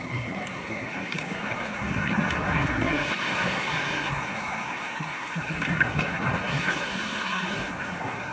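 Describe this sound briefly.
Underwater sound of a scuba diver breathing through a regulator.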